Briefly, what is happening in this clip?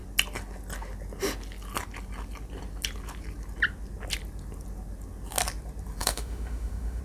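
Crisp crunching and chewing of firm unripe green mango slices coated in chili-salt, eaten close to the microphone, with sharp irregular crunches as each bite breaks.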